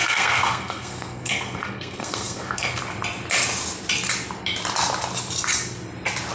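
Steel spoon scraping and clinking against stainless steel plates while spooning a chaat of fried sago and chopped vegetables from one plate onto another, in a string of irregular scrapes.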